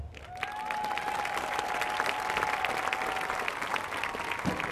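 Crowd applauding at the end of a marching band's number, with many sharp claps. One steady held tone sounds over it for about three seconds near the start.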